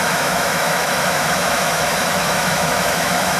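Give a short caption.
Jet truck's jet engine running loud and steady at a standstill, a high whine riding over the roar, while it shoots flames from its exhaust stacks.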